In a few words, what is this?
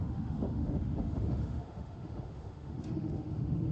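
vehicle engine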